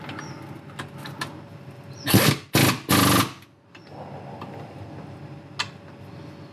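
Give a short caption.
Air impact wrench (rattle gun) hammering the new transmission mount's bolts tight.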